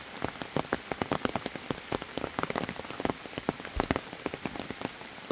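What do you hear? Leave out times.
Steady rain: a dense patter of individual drops ticking close by over an even hiss.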